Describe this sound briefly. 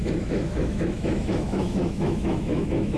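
Steam rotary snow plow train at work: fast, even steam-exhaust chuffing over a steady hiss of steam.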